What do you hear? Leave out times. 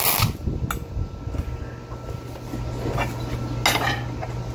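Harbor Freight Titanium MIG 140 welder tack-welding steel.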